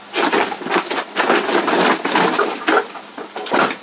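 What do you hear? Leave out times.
Woven plastic bag rustling and crinkling as a cat thrashes about inside it.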